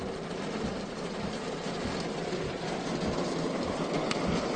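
Rain from a supercell's precipitation core falling steadily on a car's roof and windows, heard from inside the cabin, with no hail in it.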